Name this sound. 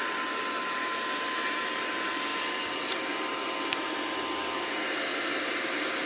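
fan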